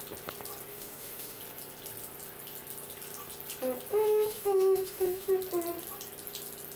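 Steady hiss of water running from a bathroom tap into the sink, with a voice sounding briefly for about two seconds midway.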